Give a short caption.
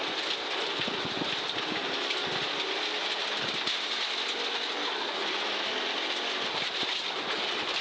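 Audi Quattro Group B's turbocharged five-cylinder engine, heard from inside the cabin, revving up and down again and again through the gears at full stage pace. A constant hiss and rattle of gravel spraying against the underbody and wheel arches runs under it.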